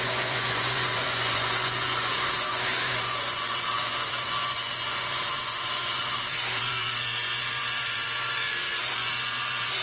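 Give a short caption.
Angle grinder spinning up and cutting into a steel knife blank clamped in a vise, its motor pitch wavering as the disc bites the steel.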